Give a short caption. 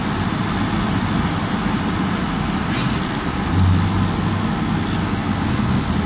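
Steady low background drone.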